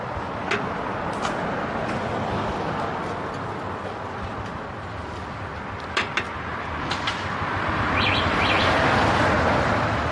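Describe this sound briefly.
Street traffic noise.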